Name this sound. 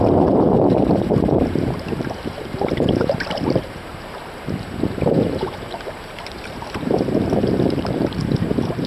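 water splashing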